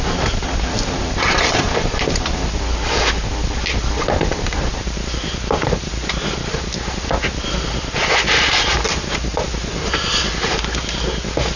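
Sneakers being put on by hand: rustling as each shoe is handled and pulled over the sock, with a few sharp knocks as the shoes are set down on the concrete floor. A low steady hum runs underneath.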